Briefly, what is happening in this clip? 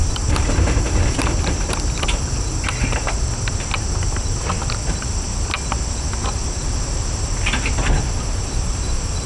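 Steady high-pitched chorus of insects, with scattered light clicks and taps and a low rumble from the handheld microphone.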